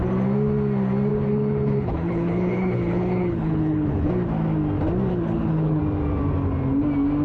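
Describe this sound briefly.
Porsche 997 R-GT's flat-six race engine heard from inside the cockpit, running hard and rising and falling in pitch again and again as the car accelerates, shifts gears and brakes between corners.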